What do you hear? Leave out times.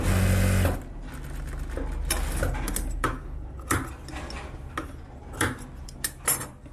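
Single-needle industrial sewing machine stitching gathered puff-sleeve fabric in about a dozen short start-stop runs, one a little longer than the rest.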